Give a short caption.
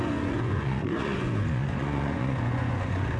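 Motocross dirt bike engine ridden hard, its note climbing and dropping again and again as the throttle is worked through turns and ruts.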